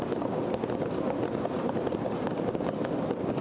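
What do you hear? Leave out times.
Sound sculpture of hundreds of cardboard boxes, each with a small motor swinging a cotton ball on a wire against the cardboard, all running together in a steady, dense buzzing made of countless rapid light taps.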